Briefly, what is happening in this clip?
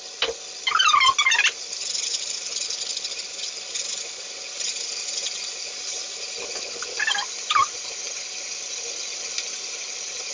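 Minced beef sizzling in olive oil in a hot wok, with a wooden spoon repeatedly scraping and stirring it against the pan in short, squeaky strokes.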